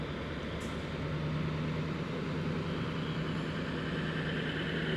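Diesel multiple-unit train passing slowly, its diesel engine running with a steady hum and its wheels on the rails growing a little louder near the end. A single sharp click about a second in.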